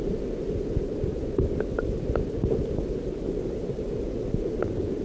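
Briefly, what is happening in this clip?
Muffled underwater wash of a tide pool, heard through a GoPro's waterproof housing, with scattered sharp clicks and ticks.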